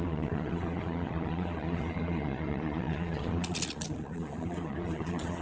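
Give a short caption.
Class 153 diesel railcar's underfloor Cummins diesel engine running steadily under way, heard from inside the carriage with wheel and track noise.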